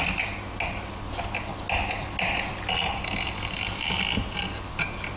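Knife sawing through a loaf of banana bread, a series of short scraping strokes and clicks as the blade works through the crust and touches the cutting board, with a longer rasp past the middle.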